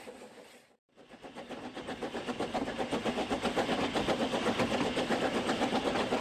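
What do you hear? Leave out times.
Narrow-gauge steam train running, heard from an open carriage window close behind the locomotive: a steady rhythm of beats over a rumble of wheels on rails.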